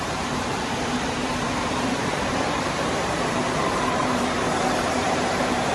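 Madrid Metro train pulling out of an underground station and accelerating away: a steady rumble of wheels on rails with a motor hum, and a faint whine that rises in pitch in the second half.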